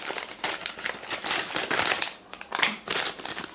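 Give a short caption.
Crumpled paper parcel wrapper crinkling as it is handled and turned over in the hands.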